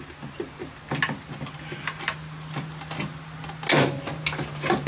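Metal clicks and taps as a chrome engine side cover is handled and fitted back onto a Yamaha V-Star 1100's engine case, held back against the pull of the rotor magnet, with one sharp clack about four seconds in. A steady low hum runs underneath.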